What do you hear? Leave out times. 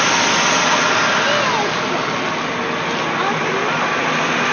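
Large Prevost motor coaches driving slowly past one after another, their diesel engines humming steadily with tyre and road noise that swells as each coach passes close by.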